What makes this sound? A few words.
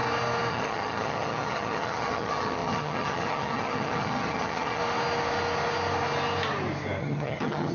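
heat gun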